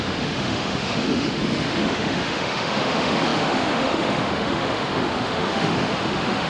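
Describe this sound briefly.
The wake of an aluminium performance catamaran rushing and hissing steadily behind the hulls as it sails, the noisiest sound aboard from the helm, with wind buffeting the microphone.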